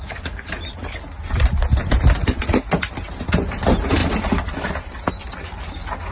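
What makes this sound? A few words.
pigeon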